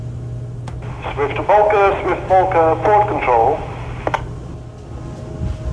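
A tinny voice over a bridge radio speaker, speaking for about two and a half seconds between two sharp clicks, over a steady low hum.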